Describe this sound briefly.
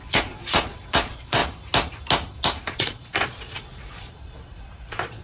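Hand hammer striking a red-hot axe blade on a cylindrical iron post anvil, forging out the hot edge.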